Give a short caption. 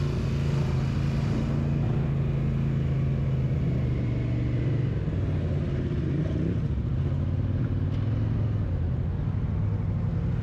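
Polaris side-by-side's engine running under way on a dirt trail, its pitch rising and falling repeatedly with the throttle.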